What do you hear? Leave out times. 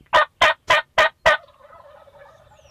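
Gould's wild turkey toms gobbling.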